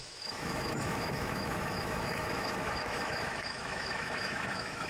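Crickets chirping in a steady pulse, a few chirps a second, over a low steady rumble, with a faint click about half a second in.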